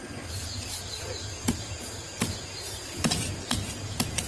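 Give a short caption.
A machete blade jabbing through dry straw mulch into the soil, making about a dozen sharp, irregular chops.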